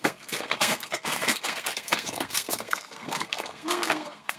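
Plastic mailing bag being pulled open and handled: dense, irregular crinkling and rustling of the plastic, with a brief vocal sound about four seconds in.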